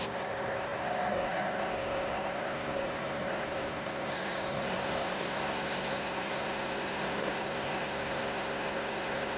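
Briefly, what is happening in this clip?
Small electric air pump running steadily, its motor humming under a strong rush of air as it inflates a large inner tube and pool floats.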